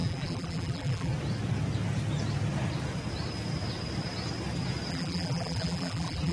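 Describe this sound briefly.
Field ambience.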